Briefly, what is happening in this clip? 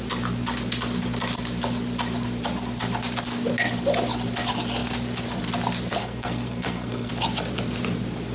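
Rooster pecking feed from a small glass jar, its beak clicking faintly and irregularly on the grain and glass, sometimes several pecks in quick succession.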